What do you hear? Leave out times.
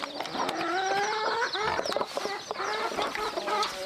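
Chickens clucking and calling throughout.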